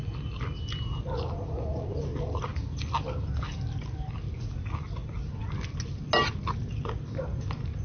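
Metal spoon and fork stirring instant noodles in a bowl, with one sharp clink of metal against the bowl a little past halfway and a few fainter clicks around it.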